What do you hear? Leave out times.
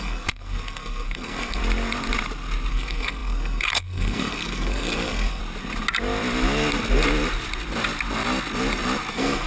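KTM two-stroke enduro dirt bike engine running on a trail ride, its revs rising and falling with the throttle. A constant low rumble of wind on the helmet microphone runs under it, and there are a few sharp knocks from the bike hitting rough ground.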